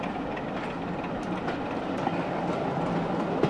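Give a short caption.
Passenger coaches rolling out of a station, the wheels clattering over rail joints and pointwork with occasional sharp clicks and knocks.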